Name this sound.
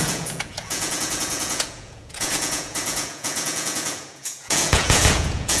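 gunfire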